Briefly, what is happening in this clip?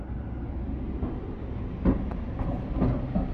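Porto electric tram no. 273 running on its rails as it approaches and passes close by: a low rumble of steel wheels on track that grows louder.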